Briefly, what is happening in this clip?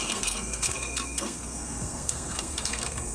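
Light, irregular metal clinks and taps as the stainless steel rotor parts of a speed mill (grinder) are handled and fitted by hand, over a steady high drone of insects.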